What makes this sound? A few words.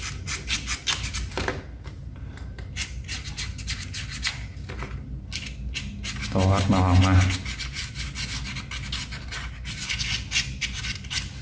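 marker pen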